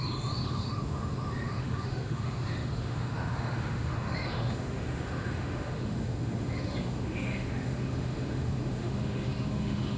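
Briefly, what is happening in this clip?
Small birds chirping and calling in short, scattered bursts, over a steady low hum.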